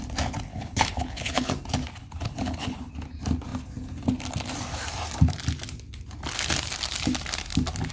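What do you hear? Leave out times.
Cardboard snack boxes handled and opened, and foil packets of Tricks potato chips crinkling and rustling as they are taken out and fanned in the hands, with sharp clicks and crackles throughout.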